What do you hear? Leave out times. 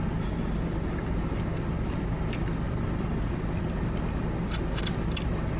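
Chewing and biting while eating fried chicken, with small scattered clicks of handling the food, over a steady low hum inside a car.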